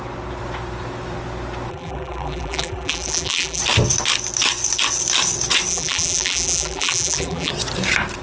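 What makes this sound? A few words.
spoon and bowl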